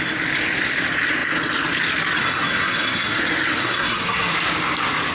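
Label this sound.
traffic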